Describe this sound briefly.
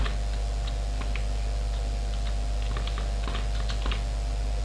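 Computer keyboard keys typed one at a time.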